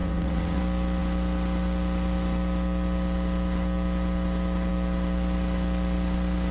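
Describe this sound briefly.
Steady electrical mains hum: a low drone with a stack of higher steady tones above it, unchanging.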